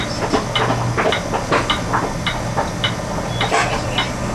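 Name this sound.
ticking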